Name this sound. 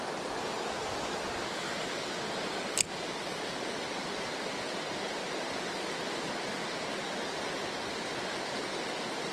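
stream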